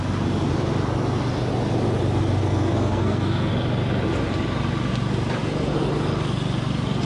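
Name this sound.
motor hum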